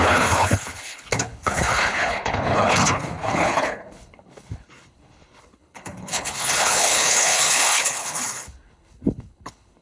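Heatmaster wood boiler's long steel ash pan scraping: ash tipped and scraped out of it into a steel barrel for about four seconds, then after a short pause the pan slid back into its slot under the firebox for about three seconds, ending in a sharp knock.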